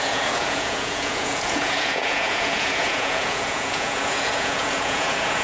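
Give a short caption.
Steam iron hissing as it puts out steam onto heat-moldable quilt batting.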